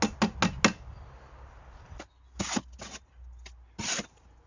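Shovel chopping and turning wet sand-and-cement mortar in a steel wheelbarrow while it is hand-mixed: about five quick strokes in the first second, then a few single strokes spaced out.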